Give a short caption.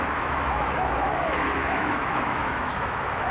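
Dove cooing.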